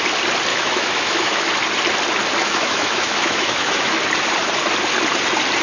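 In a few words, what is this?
stream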